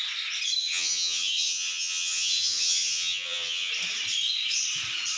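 A colony of lovebirds chattering and chirping continuously, many high-pitched calls overlapping into a dense chorus.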